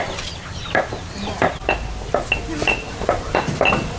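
Large iron wok being handled and scoured: quick repeated metallic knocks and scrapes, about two to three a second, many with a short high ring.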